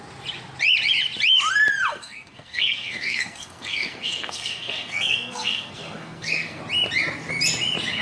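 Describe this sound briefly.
Many birds chirping in quick succession, short arched chirps throughout.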